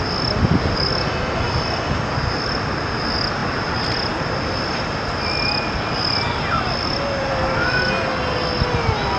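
An insect chirping high and steadily in an even pulsing rhythm, about three pulses every two seconds, over a faint outdoor hiss.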